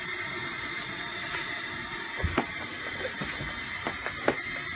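Steady hiss with a few short clicks, two about two and a half seconds in and several more a second and a half later: a caracal chewing a piece of food.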